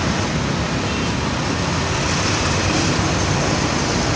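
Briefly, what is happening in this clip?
Steady road traffic and vehicle engine noise, with a low engine hum.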